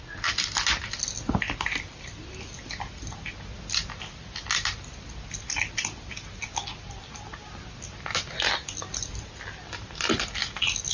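A kitten crunching dry kitten kibble: faint, irregular crunches that come in small clusters.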